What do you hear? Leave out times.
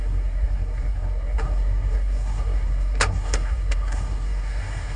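The 2.0 OHC (Pinto) four-cylinder petrol engine of a 1981 Ford Transit MK2 running, shortly after its first start in three months, heard as a steady low rumble from inside the cab.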